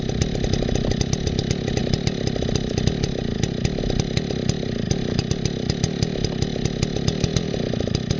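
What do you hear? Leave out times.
Stihl two-stroke chainsaw idling steadily at an even speed, with no revving or load on it.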